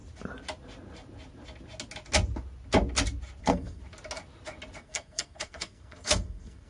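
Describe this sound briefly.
Scattered metallic clicks and knocks as the lathe's slides and fittings are worked by hand to back the cutter out of the work.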